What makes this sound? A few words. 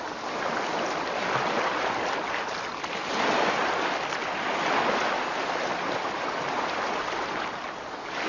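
ocean waves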